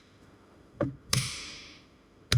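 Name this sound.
light switch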